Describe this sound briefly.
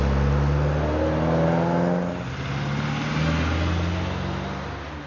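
Classic cars pulling away and driving past one after another, each engine rising in pitch and loudness as it accelerates by.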